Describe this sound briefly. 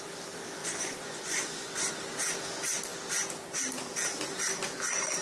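Head of a Courui D01 LED flashlight being unscrewed from its body.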